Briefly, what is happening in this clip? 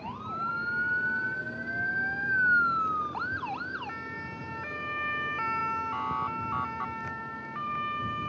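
Several emergency-vehicle sirens sounding at once: slow rising-and-falling wails, two-tone alternating blasts and quick yelps overlapping.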